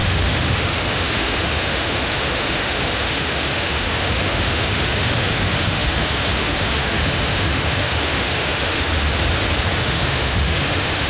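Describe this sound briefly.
Heavy tropical rain pouring steadily onto roofs and wet ground, with a low rumble rising and falling beneath it.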